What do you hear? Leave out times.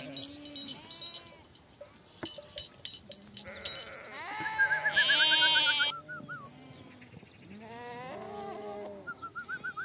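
A flock of sheep bleating, many separate calls overlapping.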